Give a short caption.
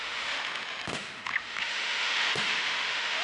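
Aerial fireworks shells bursting.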